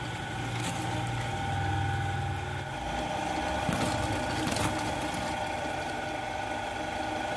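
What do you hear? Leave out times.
Electric drill press running with a steady motor whine while its bit cuts holes through a plastic pipe to make the slotted filter section of a hand-pump well.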